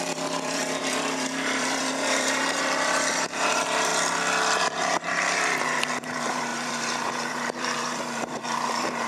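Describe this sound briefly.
Performance speedboat's engine running at speed as the boat passes and pulls away: a steady drone whose pitch slowly sinks, over a hiss.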